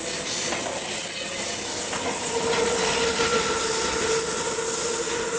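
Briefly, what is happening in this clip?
A train rolling past at close range with its wheels squealing in several steady tones, over the clatter of wheels crossing rail joints.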